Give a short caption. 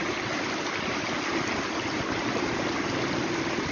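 River in full flood, its fast water rushing steadily.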